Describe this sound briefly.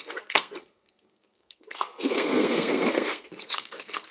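Close-up eating sounds of a person eating noodles.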